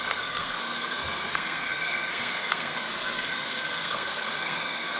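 Steady ambient din of an indoor water park: running, splashing water filling an echoing hall.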